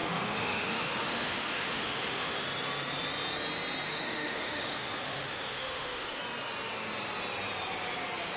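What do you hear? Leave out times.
Palatov D2EV electric race car running on chassis dyno rollers, the noise building steadily.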